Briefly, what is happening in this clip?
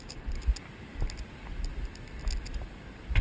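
Low, gusty rumble of wind on a GoPro microphone.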